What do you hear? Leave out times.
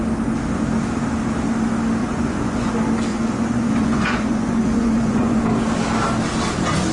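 Steady hum of commercial kitchen machinery, with a few light clicks and knocks from work at the counter.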